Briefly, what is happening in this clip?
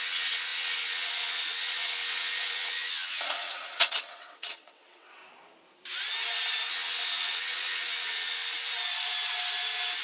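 Angle grinder with a yellow disc grinding small steel bracket pieces.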